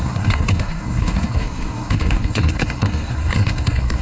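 Typing on a computer keyboard: a run of irregular key clicks, with a few louder keystrokes in the second half.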